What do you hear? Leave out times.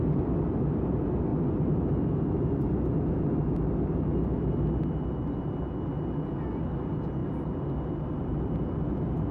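Airbus A320 cabin noise in flight: the steady, deep rushing of the jet engines and airflow heard from a window seat.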